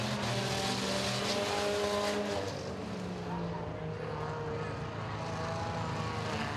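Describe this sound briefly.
Engines of several compact dirt-track race cars revving as they race around the oval, their pitch rising and falling continuously.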